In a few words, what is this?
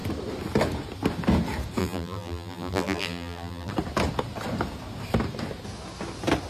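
cardboard boxes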